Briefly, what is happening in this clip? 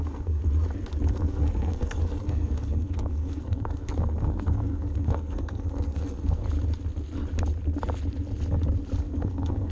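Mountain bike riding fast down a dirt and rock singletrack: tyres rolling over the trail with constant rattling and knocking from the bike over rough ground, under heavy wind rumble on the microphone.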